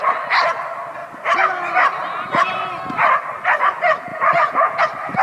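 A dog barking repeatedly in short, sharp barks, about two a second, with brief pauses.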